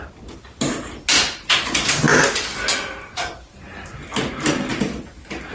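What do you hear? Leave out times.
Scattered knocks, clicks and scrapes from a screwdriver and hands working a chandelier's ceiling canopy and fixing screws.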